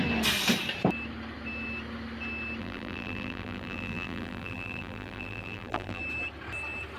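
A tipper truck's reversing alarm beeps steadily, a high beep about twice a second, over a diesel engine running. There is a short hiss about half a second in.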